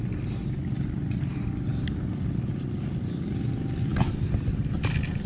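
A steady, low-pitched engine drone, with a few faint clicks near the end.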